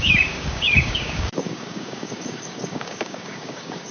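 Small birds chirping, with a low rumble under the calls for the first second and a half. After an abrupt drop in the background, a run of high, thin chirps goes on with scattered light clicks.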